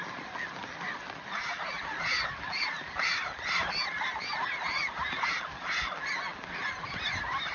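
A flock of white domestic geese honking, many calls overlapping. The calls start about a second in, are densest a few seconds later, and die down near the end.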